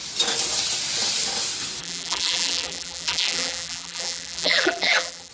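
A metal slotted spatula stirs and scrapes through jackfruit poriyal in a clay pot, over a light sizzle of the food frying. Two short, loud sounds come close together about four and a half seconds in.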